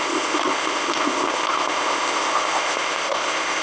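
Small DC motor driving a larger DC motor through a rubber band belt, running quietly with scattered light clicks and ticks, the sharpest just under three seconds in.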